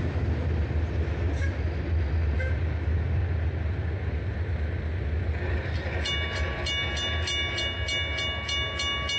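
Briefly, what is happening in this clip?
The last cars of a freight train roll past, wheels rumbling on the rail, and the noise fades as the train moves away.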